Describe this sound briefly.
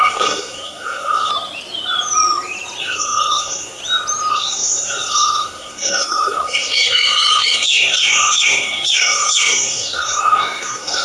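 Outdoor birdsong.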